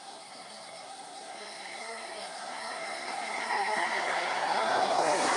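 A road vehicle approaching, the rush of its tyres and engine swelling steadily louder.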